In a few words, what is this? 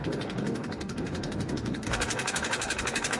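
motor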